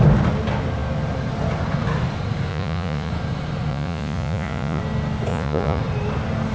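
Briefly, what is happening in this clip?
Volvo wheeled excavator's diesel engine running steadily under load, with a wavering whine above it. Occasional clanks and crunches as the machine works the demolition rubble.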